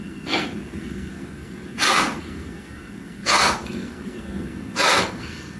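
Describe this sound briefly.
A man breathing hard through dumbbell side bends.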